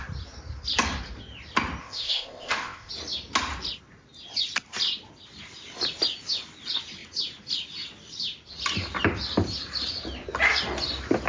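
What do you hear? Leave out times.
Small birds chirping, over a run of sharp knocks.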